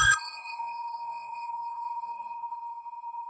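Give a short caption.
A bell ringing out.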